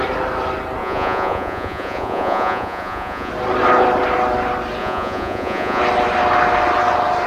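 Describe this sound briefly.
Kawasaki OH-1 helicopter flying past: the whine of its twin turboshaft engines over the rotor blade noise.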